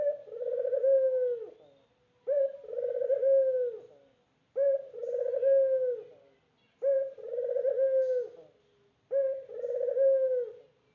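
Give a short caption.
Male collared dove ('puter lokal') cooing.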